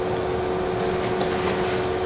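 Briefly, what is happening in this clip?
Room tone with a steady electrical hum, broken by a few faint clicks from the laptop being operated at the lectern.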